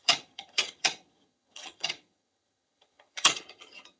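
Hand tools knocking and clinking against metal as bolts are done up behind the pedal box: a handful of irregular sharp knocks, the loudest about three and a half seconds in.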